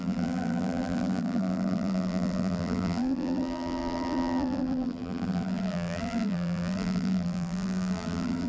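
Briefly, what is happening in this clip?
Wizard FPV racing quadcopter's motors whining, heard from the onboard camera, their pitch rising and falling continuously with the throttle as the quad banks and chases.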